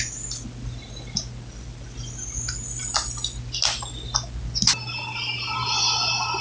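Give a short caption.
Bristle brush strokes scratching softly through a cat's fur.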